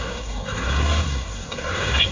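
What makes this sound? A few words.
jeep engine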